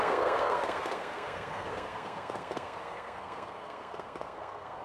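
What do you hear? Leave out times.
A 7¼-inch gauge miniature train running past on the track, its wheels rumbling on the rails with a few clacks.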